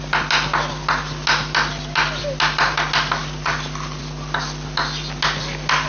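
Chalk writing on a blackboard: a faint string of short, sharp taps and scratches, about three a second, as symbols are written, over a steady low hum.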